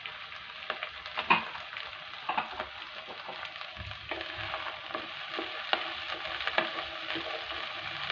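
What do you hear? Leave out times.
Diced carrot, onion and green capsicum sizzling in hot oil in a pan while a wooden spatula stirs and scrapes them. A steady sizzle runs under frequent short scrapes and knocks of the spatula against the pan.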